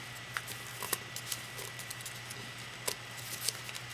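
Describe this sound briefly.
Paper being folded and creased by hand for origami: scattered crinkles and short, sharp rustles at irregular intervals.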